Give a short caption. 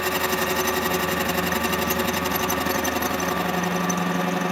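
Machine spindle running with its toothed cutter cutting the teeth of a small gear blank held in a dividing head, a steady whine with cutting noise under a flow of coolant, broken by a few sharp clicks and abrupt changes.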